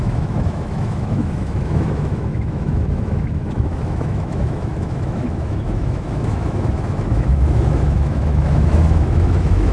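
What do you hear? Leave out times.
Heavy rain pouring on a car's roof and windshield, heard from inside the cabin.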